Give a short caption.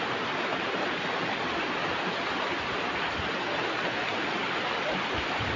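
Shallow river running over rocks: a steady rushing of water.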